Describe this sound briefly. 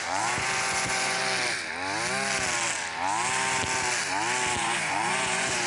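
A 42cc backpack brush cutter running at high revs, its square nylon trimmer line cutting grass.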